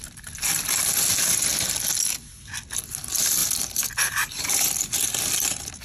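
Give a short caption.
A heap of mixed costume jewelry tipped out and spread by hand on a rubber mat.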